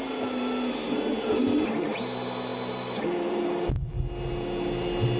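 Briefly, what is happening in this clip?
Creality CR-10 S5 3D printer's stepper motors whining in steady tones that jump in pitch as the print head moves.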